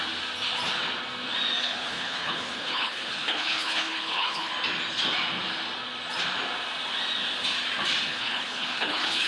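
Injection moulding machine with a side-entry robot running: a steady machine hum and hiss, with sharp clicks and knocks every second or two and short whines that come and go as the robot cycles.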